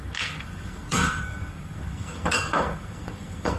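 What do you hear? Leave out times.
Screwdriver and metal parts clicking and clinking while the screws holding a refrigerator compressor's mounting are being undone: a dozen or so sharp, irregular clicks.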